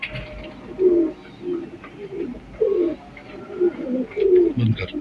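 Domestic pigeons cooing, a run of low swooping coos one after another.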